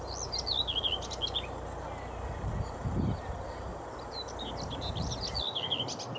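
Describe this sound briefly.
Birds calling.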